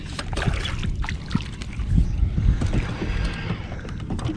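Rod-and-reel handling noise as a small bass is reeled up and lifted from the water: scattered irregular clicks and ticks with a few low knocks, the loudest about two to three seconds in.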